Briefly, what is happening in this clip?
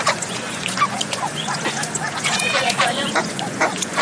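A group of ducklings peeping, many short high-pitched calls overlapping in a busy chorus, over a steady low hum.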